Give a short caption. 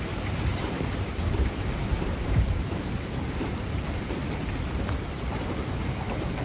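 Steady rain falling, with scattered drops ticking on nearby surfaces over a low, continuous rumble.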